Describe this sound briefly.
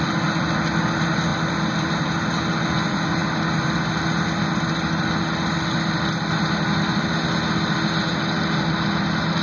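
John Deere combine running steadily while harvesting soybeans: an even engine drone with a constant low hum and no change in pitch.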